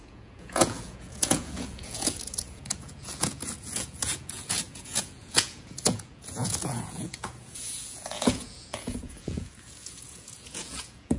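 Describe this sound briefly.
Cardboard shipping box being cut open and unpacked.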